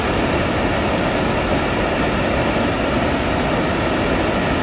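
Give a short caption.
River rapids in a rocky gorge.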